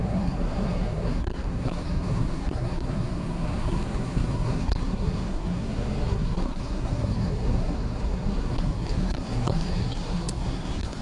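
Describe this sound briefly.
Steady road and engine noise inside a moving car.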